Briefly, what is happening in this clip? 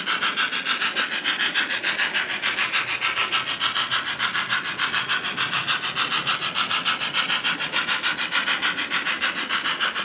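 On30 model Forney steam locomotive running on the layout track, giving a steady, fast, even rhythmic pulsing.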